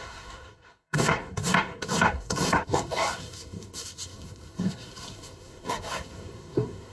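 Kitchen knife cutting raw pork belly on a wooden cutting board: a quick run of sharp knocks of the blade on the board about half a second apart, then fainter, sparser cuts.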